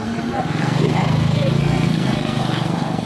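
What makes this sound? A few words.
vehicle engine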